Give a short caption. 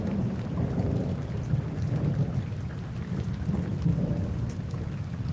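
Steady rain falling on wet pavement, with single drops ticking.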